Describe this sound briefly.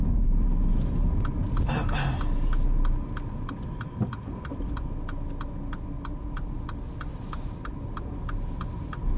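Cabin sound of a Mini Clubman being driven.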